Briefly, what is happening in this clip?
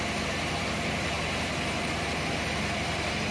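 Band sawmill running steadily as its blade saws lengthwise through a large trembesi (rain tree) log, a constant machine hum under an even sawing noise.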